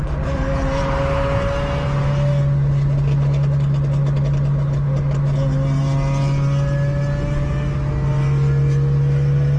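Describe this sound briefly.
BMW E46 M3's S54 straight-six being taken up through the revs in long, slowly rising pulls over a steady low drone. The third pull ends with the pitch falling sharply as the throttle is closed.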